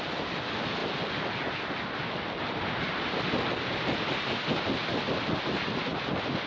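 Wind rushing over a bird-mounted camera's microphone in flight: a steady, rough, loud rush that keeps rising and falling.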